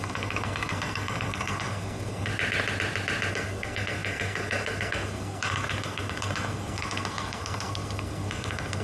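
Fast typing on a 60% mechanical keyboard with lubed JWICK Black linear switches fitted with 0.15 mm switch films. The keystrokes come in several quick runs separated by short pauses.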